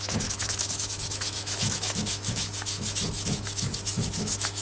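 Scraping and rubbing at the singed, charred hide of a beef head, in quick, even strokes, several a second, as the burnt layer is worked off down to clean skin.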